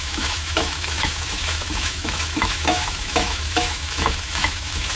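Zucchini slices and minced pork sizzling in a hot frying pan as they are stir-fried with wooden chopsticks. The chopsticks click against the pan about twice a second over a steady hiss.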